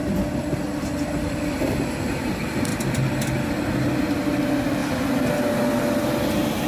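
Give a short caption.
A train passing.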